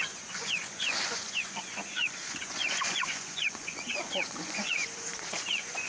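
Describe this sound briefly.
Domestic chickens clucking and calling.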